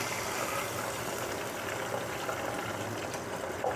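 Hot oil bubbling steadily in an electric deep fryer around a basket of breaded quail breasts.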